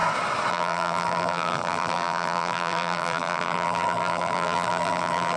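Tamiya Grand Hauler 1/14-scale RC truck driving, heard from a camera mounted on it: a steady truck-like engine drone with a whine over it.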